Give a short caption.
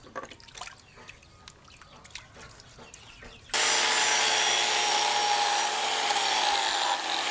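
Hot steel billhook blade being quenched in a water trough, sizzling and splashing in repeated bursts as it is plunged and lifted.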